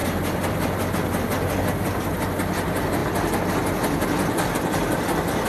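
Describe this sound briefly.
Maschio Entry 120 round baler running, driven off a tractor's PTO, as its pickup gathers hay into the chamber, over the steady sound of the tractor engine.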